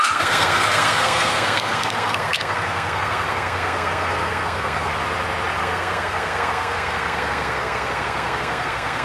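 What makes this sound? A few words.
motorcycle engine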